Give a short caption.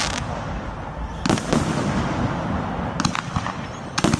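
Fireworks display.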